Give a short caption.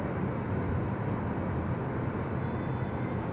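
Steady road and engine noise heard from inside a car's cabin as it drives along a snow-covered street.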